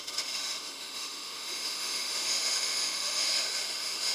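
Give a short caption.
Spindle gouge cutting a spinning wood blank on a lathe to round it off, in three passes with short pauses between.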